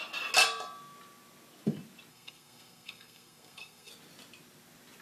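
Kitchen utensils clinking together as a toddler plays with them: two sharp clinks in the first second with a short metallic ring, a dull thump about two seconds in, then faint scattered light taps.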